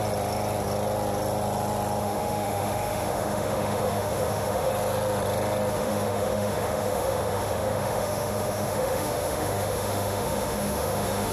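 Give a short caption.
Walk-behind rotary lawn mower's small petrol engine running steadily at a constant speed while cutting grass, a loud, even engine drone.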